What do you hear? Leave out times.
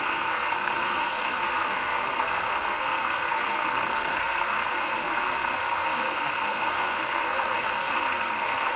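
Steady, unchanging running noise of a train.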